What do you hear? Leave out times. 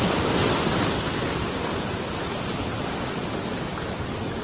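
Sea surf surging and breaking over shoreline rocks in a heavy swell.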